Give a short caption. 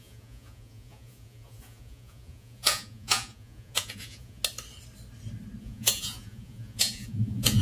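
A spoon clicking against a plastic bowl and container as mango slices are scooped and laid in.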